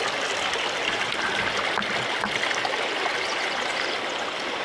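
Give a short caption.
Shallow river water running steadily over stones, with a few short sharp knocks and splashes as a plastic ayu live-bait box (hikifune) is handled and lifted out of the water, water pouring from it.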